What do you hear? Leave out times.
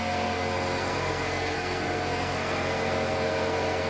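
Electric pancake air compressor running steadily, motor and pump under load filling its tank for a pneumatic nail gun.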